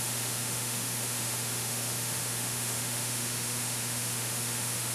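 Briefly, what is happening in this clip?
Steady low electrical hum over an even hiss: the running pumps and water circulation of a reef aquarium.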